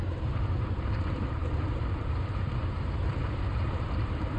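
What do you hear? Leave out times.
Steady, loud wind rush over the microphone of a handlebar-mounted camera on a road bike riding at about 50–56 km/h, with tyre noise on asphalt beneath it.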